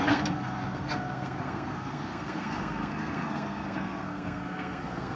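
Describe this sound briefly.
Hitachi EX200 long-reach excavator's diesel engine running steadily under hydraulic load, its drone rising and falling a little as the arm works, with about five sharp knocks spread through.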